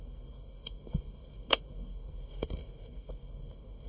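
A few faint, sharp clicks and taps from a handheld multimeter being handled, the loudest a little under one and a half seconds in, over a faint low background hum.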